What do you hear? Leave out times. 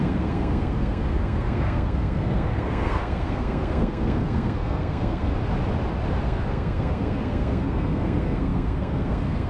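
Steady wind rush over the microphone, with tyre and road noise, while an electric motorbike is ridden at speed.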